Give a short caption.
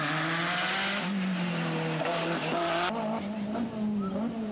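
Rally car engines revving hard as the cars run through at speed, the pitch climbing and dropping over and over with the throttle and gear changes.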